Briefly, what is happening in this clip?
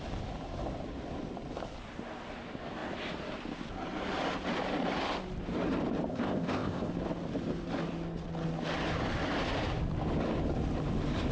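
Snowboard sliding and scraping over firm, chopped-up snow while turning, with wind rushing over the microphone; the noise swells and fades over and over.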